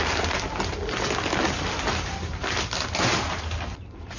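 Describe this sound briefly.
Potting mix pouring out of a plastic bag into a metal tub, with the bag crinkling and rustling as it is tipped and shaken.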